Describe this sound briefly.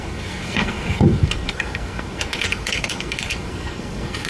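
Granola poured from a plastic bag into a glass dessert bowl.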